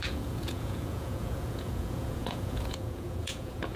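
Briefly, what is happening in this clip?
Clear plastic phone case clicking and snapping as a smartphone is pressed into it: a handful of sharp, separate clicks.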